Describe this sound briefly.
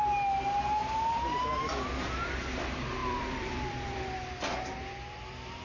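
An emergency-vehicle siren wailing.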